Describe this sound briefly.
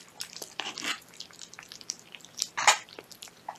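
Young kittens eating wet cat food off a plate: many small, irregular wet chewing and lapping clicks.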